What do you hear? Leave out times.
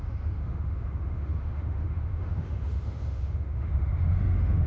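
Fishing boat under way at sea.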